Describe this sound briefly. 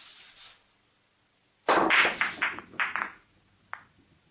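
Break shot in Russian pyramid billiards.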